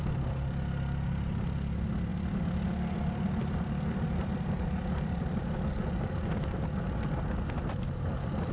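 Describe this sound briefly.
Yamaha Grizzly 700 ATV's single-cylinder four-stroke engine running steadily at trail speed, its pitch rising and falling a little with the throttle.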